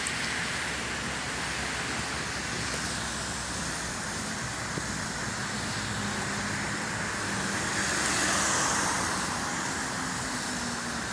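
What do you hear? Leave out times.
Dense road traffic on a wet multi-lane road: a continuous wash of engines and tyre noise.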